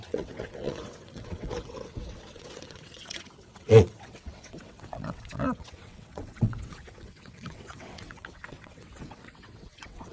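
Pigs grunting, a few short calls, with one much louder grunt about three and a half seconds in.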